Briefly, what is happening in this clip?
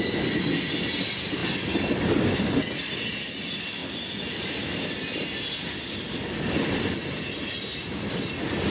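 Loaded rock hopper cars of a freight train rolling past.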